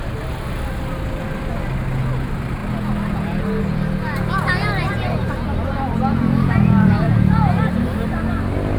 Walking through the small alleys, The crowd, A wide variety of clothing stores and eateries, Binaural recordings, Sony PCM D50 + Soundman OKM II